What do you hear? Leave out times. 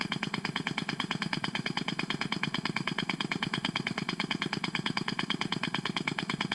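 A steady mechanical buzz with a very rapid, even pulse, holding the same level throughout.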